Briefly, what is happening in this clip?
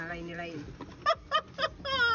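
Several people talking.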